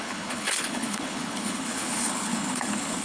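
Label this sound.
camp grill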